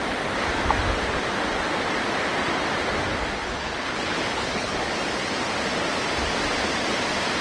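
Steady rushing wind on an open mountainside, with low gusts buffeting the microphone about half a second in and again near the end, and a brief click about half a second in.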